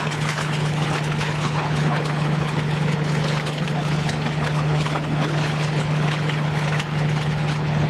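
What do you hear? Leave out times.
Twin-shaft shredder running, its cutter discs crunching and crackling through fed material over a steady drive hum.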